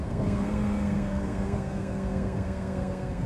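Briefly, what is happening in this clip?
The inline-four engine of a 2000 Honda CBR929RR Fireblade, breathing through an Erion full racing exhaust, running under way at moderate, fairly steady revs. Its pitch dips and climbs again a few times.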